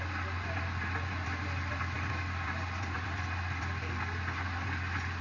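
Wood lathe running steadily with a constant low hum while a wad of fibre is pressed against the spinning turned spindle to burnish it.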